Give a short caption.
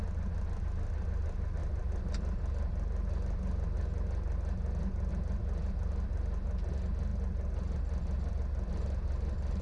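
Beechcraft Musketeer's single piston engine and propeller running steadily at taxi power, a loud even drone heard from inside the cabin.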